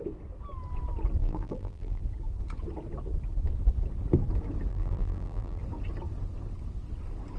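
Wind buffeting the microphone in a low, steady rumble over lake water lapping and splashing against a canoe, with scattered light knocks from the paddle and gear.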